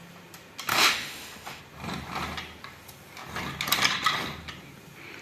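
A hand handling a plastic toy train locomotive on its track, making a few short plastic clicks and knocks about a second in and again around two and four seconds in.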